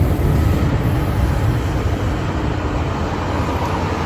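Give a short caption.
DART 8500-series electric multiple unit running into the station and slowing, its wheels and motors rumbling.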